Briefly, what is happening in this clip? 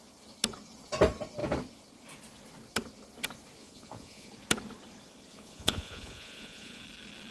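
Rotary range selector switch on a dosimeter being turned by hand, clicking through its detent positions.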